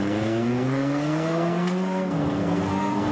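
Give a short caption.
Several small cars' engines revving up and down at once, each pitch rising and falling as the demolition-derby cars accelerate, reverse and ram each other.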